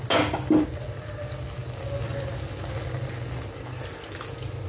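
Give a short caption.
Thick masala gravy with cashew paste sizzling softly in a nonstick kadai on low flame.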